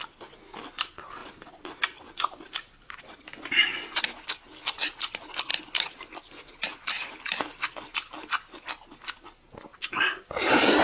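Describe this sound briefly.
Close-up chewing and crunching of food, with many short wet clicks.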